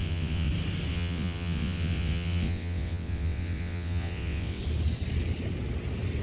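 Wind buffeting the microphone: a steady, uneven low rumble, with a higher hiss that drops away about two seconds in.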